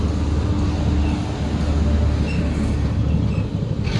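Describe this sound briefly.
Motor vehicle traffic: engines running with a low rumble, and several short horn toots.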